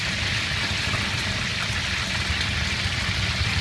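Steady sizzling hiss with scattered light crackles from whole fish grilling on a wire rack over charcoal, over a low rumble.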